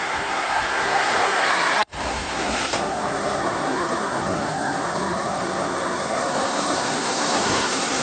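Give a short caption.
Waterfall pouring into its pool.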